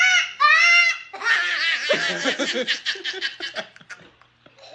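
Two short high-pitched wailing cries, then a burst of rapid laughter from about one and a half seconds in, with a deeper laugh joining in and the laughter fading out after about four seconds.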